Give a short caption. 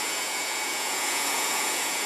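Hot-air blower running steadily, a constant rushing hiss with a thin high whine.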